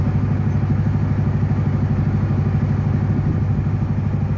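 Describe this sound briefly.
A work boat's engine running steadily with a deep, even drone, heard from on deck.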